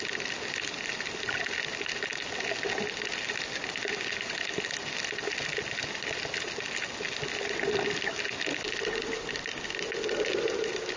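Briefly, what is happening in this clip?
Underwater sound of a coral reef picked up by a submerged camera: a steady fine crackling and hiss.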